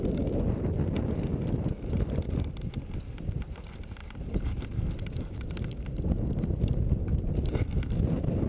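Strong gusting wind buffeting the microphone, a loud low rumble that eases briefly around the middle and builds again.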